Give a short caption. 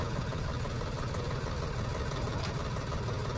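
Deutz-Fahr tractor's diesel engine idling steadily.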